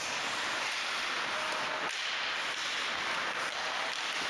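Ice hockey rink sound during play: a steady wash of arena noise with skates and sticks on the ice, and one sharp crack about two seconds in, with a few lighter clicks.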